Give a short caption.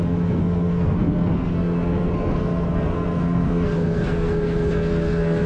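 Outboard motor of a small open boat running under way at a steady speed.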